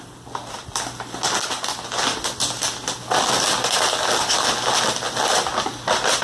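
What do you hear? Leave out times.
Crinkly snack bag handled and tipped, cheese curls spilling out onto a paper plate.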